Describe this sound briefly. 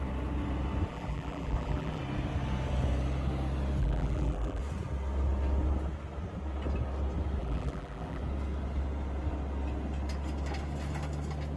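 Heavy diesel engine of a construction machine running, its note rising and falling with the load, with a few sharp metallic knocks.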